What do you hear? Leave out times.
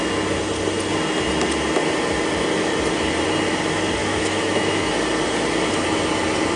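Electric fan running steadily: an even whirring rush of air with a few steady humming tones in it.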